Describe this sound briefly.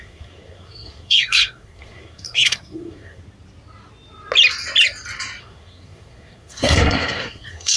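Pet budgerigars chirping in their cage.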